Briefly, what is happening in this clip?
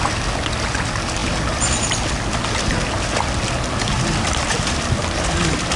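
Open-air lakeside ambience: a steady low rumble and noise haze.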